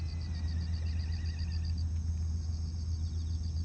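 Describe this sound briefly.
Insects trilling steadily in a high, fast-pulsing drone over a steady low hum.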